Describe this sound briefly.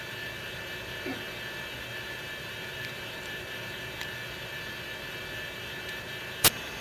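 Steady hum and hiss of room tone.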